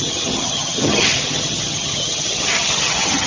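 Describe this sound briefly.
A steady, loud high-pitched hiss, like compressed air escaping from the packing line's pneumatics.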